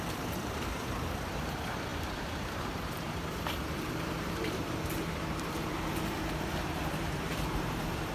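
Street traffic noise, steady, with a low hum of a couple of steady tones coming in about three seconds in.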